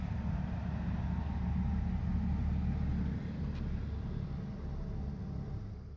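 A motor vehicle running steadily: a deep, even rumble with road-like noise above it, fading in and fading out.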